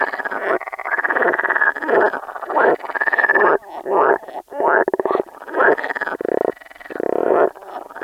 Utena, Lithuania, frogs chorus on hydrophone
very special season of the year. green beasts are everywhere, so let's listen to their chorus. hydrophone recording.